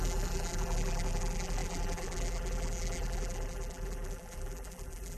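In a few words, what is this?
SUV engine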